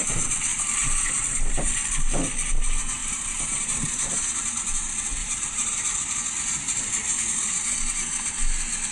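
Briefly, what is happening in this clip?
Battery-powered TrackMaster Diesel 10 toy train running on plastic track.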